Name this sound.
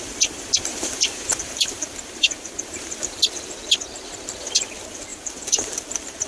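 insect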